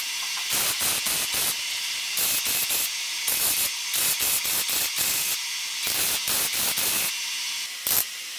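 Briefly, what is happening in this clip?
Wire-feed welder arc crackling and sputtering as steel tubing is welded.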